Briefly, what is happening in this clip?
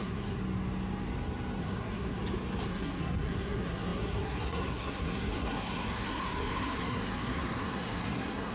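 Engine of a grapple-claw debris-removal truck running steadily.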